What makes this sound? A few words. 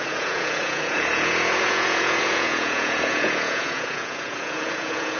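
ATV engine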